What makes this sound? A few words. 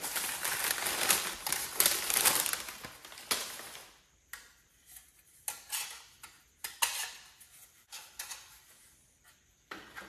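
handling noise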